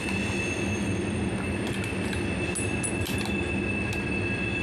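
A train passing in the distance: a steady rumble with a thin, steady high-pitched wheel squeal over it, and a few faint clicks.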